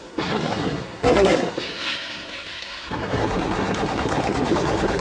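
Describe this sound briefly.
Film soundtrack of an M60 7.62 mm general-purpose machine gun firing.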